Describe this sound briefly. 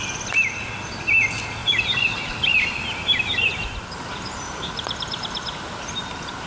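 Birds chirping and calling over quiet open-air background.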